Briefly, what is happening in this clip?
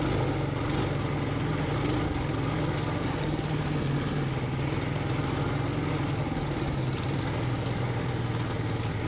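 Trailmaster Hurricane 200X mini bike's four-stroke single-cylinder engine running under way on a trail, at a fairly steady speed with small rises and falls in pitch.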